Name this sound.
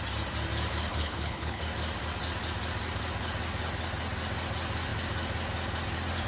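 engine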